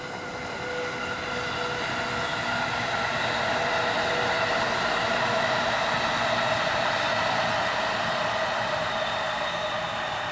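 JR East 205 series 5000-subseries electric commuter train passing at speed: wheel and motor running noise swells to a peak midway, then eases, with steady high-pitched whining tones over it.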